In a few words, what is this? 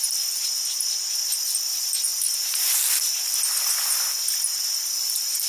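insects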